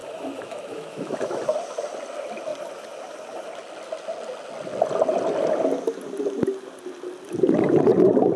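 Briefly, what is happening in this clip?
Underwater scuba ambience muffled through a camera housing.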